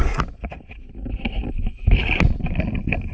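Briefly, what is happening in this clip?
Wind rumbling on the microphone, with knocks and rustles from the camera being handled and carried about.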